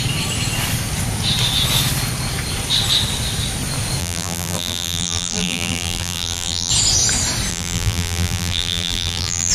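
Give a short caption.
Birds chirping outdoors in short repeated calls.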